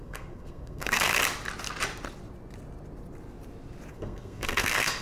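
A deck of tarot cards being shuffled in the hand, in two short rushes of card noise: one about half a second in and one near the end, with light card clicks between them.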